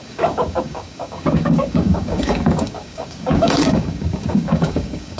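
A baby guinea pig's feet pattering and thumping on the cage floor as it dashes about in quick bursts, with one louder knock about three and a half seconds in.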